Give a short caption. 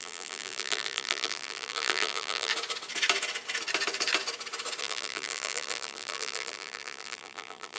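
DeWalt scroll saw running, its fine blade stroking rapidly up and down and rasping through thin wood over a steady motor hum.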